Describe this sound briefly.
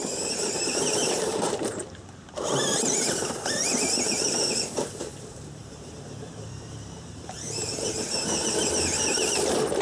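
Tamiya Lunchbox radio-controlled monster truck's electric motor and gearbox whining as it drives on dirt, swelling in repeated bursts of throttle that rise and fall in pitch, with quieter stretches between as it runs farther off.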